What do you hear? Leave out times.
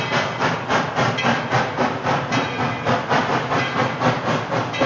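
Steam locomotives working a train away from the station, with a fast, steady exhaust chuff and hiss.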